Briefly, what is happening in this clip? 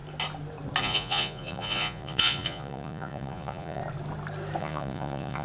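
Metal spoon clinking and scraping against the side of a steel pressure cooker as thick curry is stirred.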